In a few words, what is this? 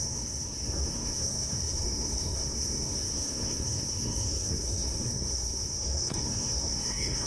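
insects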